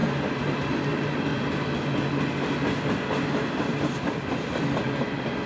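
Insulated boxcars at the rear of a freight train rolling past, their steel wheels running on the rails in a loud, steady rumble with a low hum.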